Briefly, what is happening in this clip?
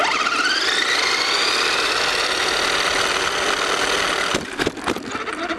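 RC buggy's drive motor and gears whining, recorded onboard, the pitch sliding up and down as it speeds up and slows, with rattling over the tarmac.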